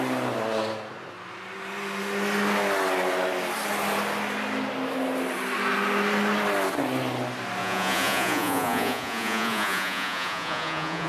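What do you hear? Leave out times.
Volkswagen Golf 5 GTI's turbocharged 2.0-litre four-cylinder engine accelerating hard as the car passes. The revs climb and drop again and again with the gear changes, over several passes cut together.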